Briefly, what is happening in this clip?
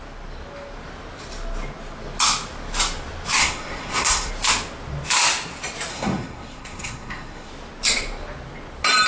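A tube cutter being turned around a chrome flush-valve pipe, giving a string of sharp metallic clicks and snaps.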